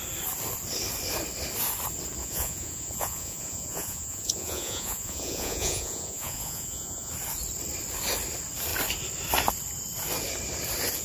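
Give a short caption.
Insects chirring in a steady high-pitched drone, with scattered soft rustles and clicks throughout.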